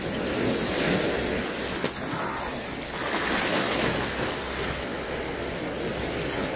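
Sea waves washing against the foot of a concrete seawall: a steady surf noise, with some wind on the microphone.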